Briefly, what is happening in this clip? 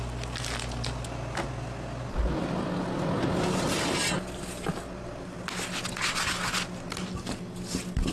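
Kitchen food-prep handling: a spatula scraping thick filling in a steel mixing bowl and a plastic piping bag crinkling as it is filled, with scattered clicks and crackles.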